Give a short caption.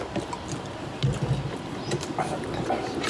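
Close-up eating sounds: chewing and lip smacking on fried chicken and rice eaten by hand, with scattered short clicks.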